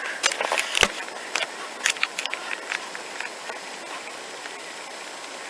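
Sharp clicks and knocks of the camera being handled by hand: two loud ones about half a second and a second in, then a run of lighter clicks, settling to a faint steady outdoor hiss.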